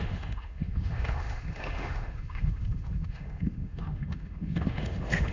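Feet wading and splashing through shallow tidal water, sloshing irregularly, over a steady low wind rumble on the microphone.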